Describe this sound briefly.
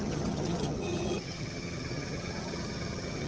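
A small toy train running steadily on a passenger ride.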